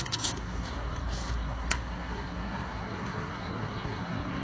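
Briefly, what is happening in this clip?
Outdoor background noise: a steady low rumble, like wind on the microphone or distant traffic.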